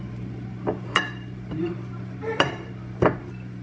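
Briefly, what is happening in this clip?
Plastic rice paddle knocking and scraping against an enamel pot and ceramic plates as cooked rice is scooped out, with about eight short clinks and knocks, some in quick pairs. A steady low hum runs underneath.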